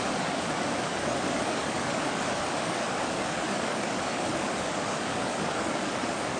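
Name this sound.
waterfall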